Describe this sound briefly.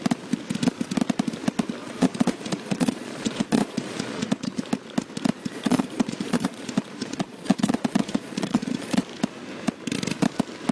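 Aerial fireworks bursting overhead in a rapid, unbroken series of bangs and crackles, loud throughout.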